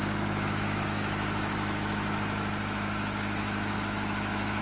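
Four-cylinder diesel generator set running steadily at constant speed, an even engine drone with no change in pitch.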